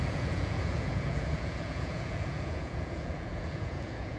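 CAF Urbos 3 tram running away along the rails, its rumbling running noise slowly fading as it recedes.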